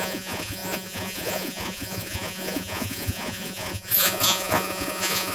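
Small hand tools and parts being handled on a tabletop: faint handling at first, then a cluster of sharp clicks and clinks about three and a half seconds in, with a short steady ringing tone under them for about a second and a half. A low steady hum runs underneath.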